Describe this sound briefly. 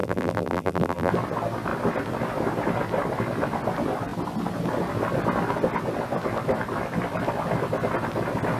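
Steady, unbroken rumbling, rushing noise: a television special-effects sound for a white cloud-like mass billowing through a city street.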